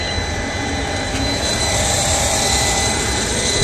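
Electric household water booster pump running with a steady motor hum and whine, growing louder toward the end. The pump keeps running without cutting out because a water pipe under the floor is leaking.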